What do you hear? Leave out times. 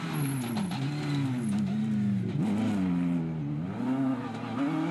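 Rally car engines revving hard, the note climbing and dropping over and over through gear changes and lifts as the cars are driven flat out on a dirt stage. Several cars are heard one after another, each cut off abruptly by the next.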